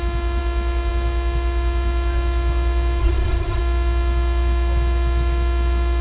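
A steady low electrical hum from the recording's sound chain, with faint constant tones above it.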